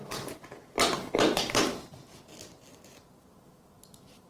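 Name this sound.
plastic wrap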